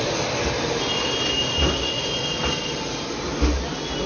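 A large metal cooking pot being carried on poles and lowered onto a wood-fire stove. A high steady squeal lasts about two seconds and a few dull thumps sound over a steady noisy din.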